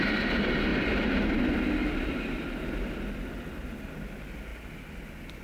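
A tram passing close by: rolling rumble with a steady high-pitched whine, loud at first and fading away over several seconds.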